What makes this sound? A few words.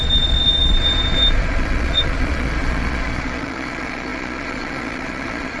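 tractor beeper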